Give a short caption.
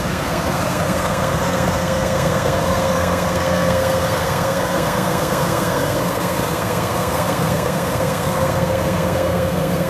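Kubota DC-105X rice combine harvester running steadily as it cuts and threshes rice: a constant diesel engine drone with a steady machinery whine.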